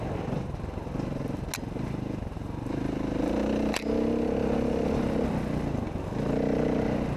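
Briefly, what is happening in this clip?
Dirt bike engine heard from on the bike, revving up and easing off again and again as it rides a rough trail, with a few sharp knocks and some clatter.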